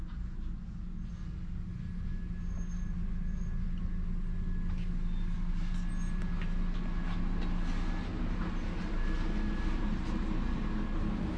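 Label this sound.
coach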